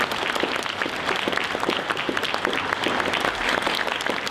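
An audience applauding steadily: dense, sustained clapping from many hands.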